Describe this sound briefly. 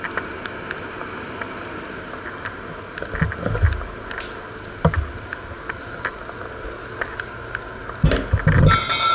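Scattered clicks and knocks of kitchen objects being handled over a faint steady hum.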